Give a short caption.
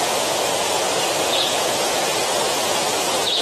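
Outdoor ambience.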